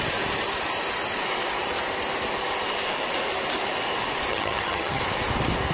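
Paint spray hissing steadily as the bookcase is sprayed, the hiss dropping away about five and a half seconds in. Low rumbling near the end.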